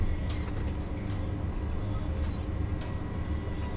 shop van tankstation
koelsysteem, broodje kaas kopen
cooling system in the shop of the tankstation bying a roll with cheese